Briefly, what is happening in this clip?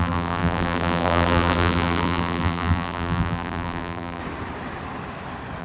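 A car passing on a wet road.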